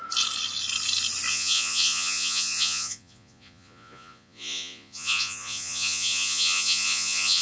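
Gravity-feed airbrush spraying paint in two long hisses of about three seconds each, with a thin whistle that starts just before each hiss and runs under it.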